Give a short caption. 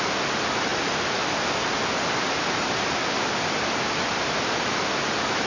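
Waterfall rushing: a steady, unchanging roar of falling water.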